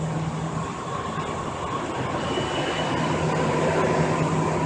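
Interior of a Siemens S200 light rail vehicle in motion: steady rumble of wheels and running gear with a low hum, and a faint high whine for about a second around the middle.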